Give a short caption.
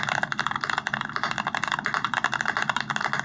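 Continuous fast typing on a Cyberboard R2 mechanical keyboard with lubed JWICK Aloe 67 g tactile switches, an aluminium plate and GMK Laser ABS keycaps: a dense stream of key clacks.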